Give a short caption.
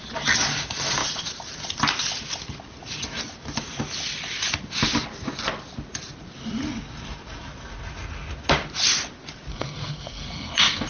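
Scored black cardstock being folded along its score lines and burnished flat: soft rubbing and paper rustling.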